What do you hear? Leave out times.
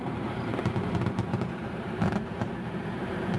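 Fireworks display: a continuous barrage of aerial shells bursting.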